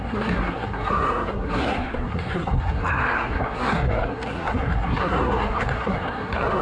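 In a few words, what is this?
paddle strokes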